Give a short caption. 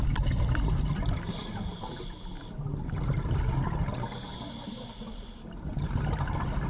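Scuba diver breathing through a regulator underwater.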